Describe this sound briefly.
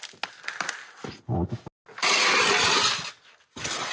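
Debris cracking and crunching in irregular bursts, with indistinct voices in between.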